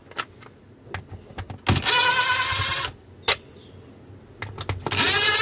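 Cordless drill-driver with a T20 Torx bit backing screws out of a plastic battery case: two runs of motor whine about a second each, the second rising in pitch as it spins up, with light clicks and taps between.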